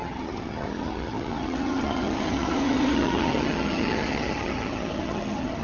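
A vehicle going past, its running sound swelling to a peak about three seconds in and then easing off.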